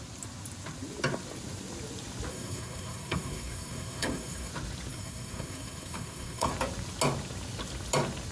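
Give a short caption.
Twisted sticky-rice doughnuts sizzling in a deep fryer of hot oil, with sharp clicks of metal tongs against the steel fryer as they are turned.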